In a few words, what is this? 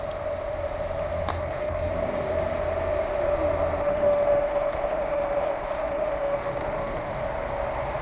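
insects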